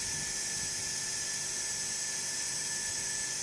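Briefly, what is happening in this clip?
Steady machine noise: a constant high-pitched whine over an even hiss, unchanging throughout.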